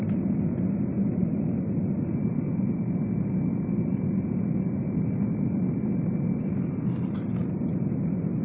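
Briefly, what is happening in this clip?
Steady rumble of airliner cabin noise, the engines and rushing air heard from inside the passenger cabin during the descent to landing.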